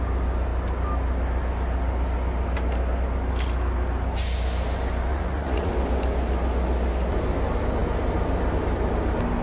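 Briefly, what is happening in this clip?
A large diesel engine idling steadily.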